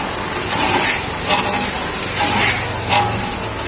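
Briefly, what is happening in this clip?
Onion vadagam deep-frying in a wok of hot oil, a steady sizzle, with a metal slotted skimmer scraping and clinking against the wok now and then as the rings are stirred.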